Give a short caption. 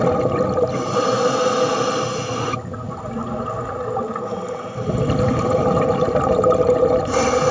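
Scuba diver breathing through a regulator, heard underwater.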